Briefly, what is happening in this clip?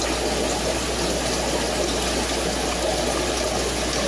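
Air-driven aquarium sponge filter bubbling steadily: air rising up the lift tube and breaking at the water surface in a continuous trickling burble, over a steady low hum.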